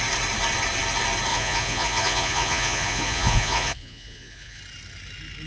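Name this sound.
missile launcher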